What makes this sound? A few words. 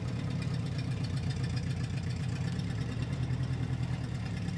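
forklift engine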